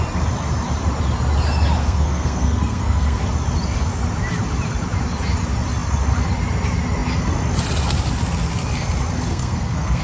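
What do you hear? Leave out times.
Steady low rumble with a noisy hiss over it, and faint bird chirps now and then.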